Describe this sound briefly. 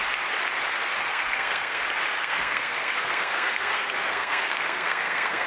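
Concert hall audience applauding steadily, a dense, even clapping that holds at one level throughout.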